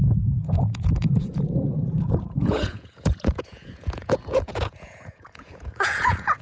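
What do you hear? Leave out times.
Muffled underwater rumble and bubbling around a camera held under pool water.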